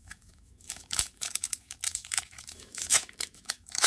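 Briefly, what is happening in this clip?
A hockey card pack's wrapper being torn open and crinkled. A few faint clicks come first.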